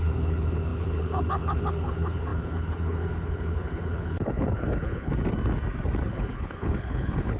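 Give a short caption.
Motor scooter ridden along a road with two aboard.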